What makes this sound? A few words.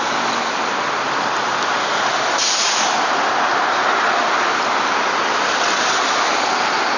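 road traffic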